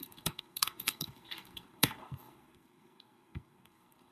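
Typing on a computer keyboard: a quick run of key clicks that stops about halfway through, followed by one soft knock and a couple of faint clicks near the end.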